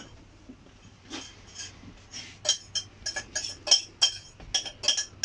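Rapid, irregular light metallic clinks and clicks, like small metal objects knocking together, getting denser and louder from about one and a half seconds in.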